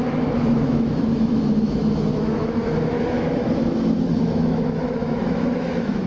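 Suzuki Bandit 1250's inline-four engine running at steady cruising revs inside a road tunnel, with wind rush over it. The engine note eases off slightly near the end.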